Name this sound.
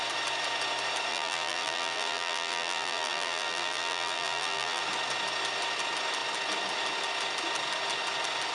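lathe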